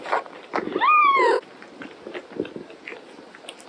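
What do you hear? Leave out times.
Nursing kittens suckling at their mother, a run of soft wet smacking clicks.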